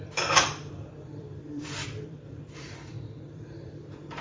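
Two sharp clinks of glass about half a second in, then a few faint scrapes and squelches of a fork working cubed raw chicken in a glass bowl, over a low steady hum.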